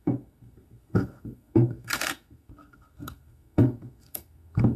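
A string of irregular small clicks and short scrapes, with one longer rasp about two seconds in, as fingers turn the knurled left frame-counter dial on a Flexaret IVa camera. Turning this dial resets the right exposure counter after twelve frames.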